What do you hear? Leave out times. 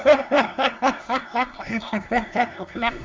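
Two men laughing hard together, a long run of quick ha-ha pulses.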